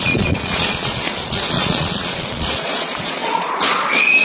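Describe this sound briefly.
Clear plastic garment bags rustling and crinkling as clothes are handled.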